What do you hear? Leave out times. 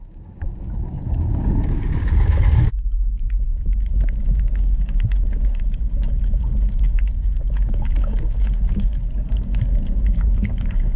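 Muffled water noise picked up by an underwater camera: a low rumble with faint scattered crackling clicks.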